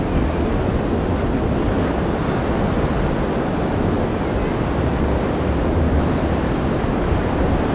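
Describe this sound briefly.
Steady wash of ocean surf on a beach, with wind gusting on the microphone as low rumbles that come and go.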